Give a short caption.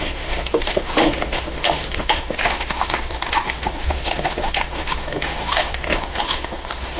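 Two dogs eating green peas off a tabletop.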